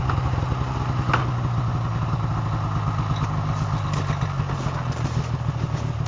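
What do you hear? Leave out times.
Snowmobile engine running steadily at low revs with an even pulse.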